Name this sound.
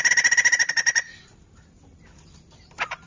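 laughingthrush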